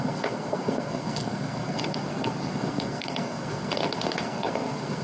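Scattered light clicks and taps of handling, from the plastic coin tubes and the phone being moved, with a quick run of clicks about four seconds in.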